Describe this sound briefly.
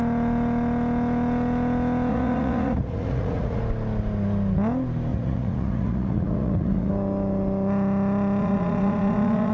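BMW 328i's straight-six engine heard from inside the cabin while lapping a race track. Its pitch sinks slowly as the car slows.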